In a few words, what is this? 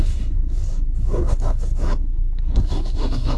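sunroof motor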